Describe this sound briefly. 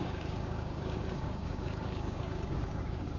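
Honda outboard motor running steadily at trolling speed, with water rushing along the boat's hull.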